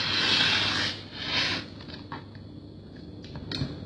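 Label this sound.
quilting ruler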